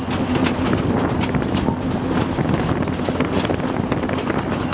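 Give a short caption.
TU4 narrow-gauge diesel locomotive running along the track, heard from the cab: a steady diesel drone with wheels knocking over the rails.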